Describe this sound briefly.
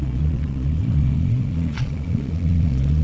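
Kubota KX019-4 mini excavator's three-cylinder diesel engine running steadily while its arm holds a steel formwork panel.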